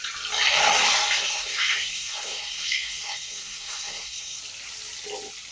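Boiled eggs sizzling in hot oil in a steel kadai. The sizzle swells loudest about a second in, and a spatula scrapes and knocks against the pan a few times as the eggs are turned.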